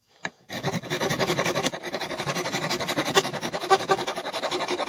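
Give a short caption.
Wood being worked on a hatchet handle.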